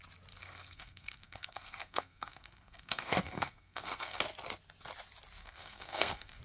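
Thin clear plastic wrap crinkling and tearing as it is peeled off a power bank by hand, in irregular crackles, with a longer rip near the end.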